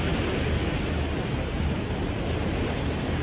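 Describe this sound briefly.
Ocean surf breaking and washing up a sandy shore, a steady rushing that swells and eases with the waves, with wind rumbling on the microphone.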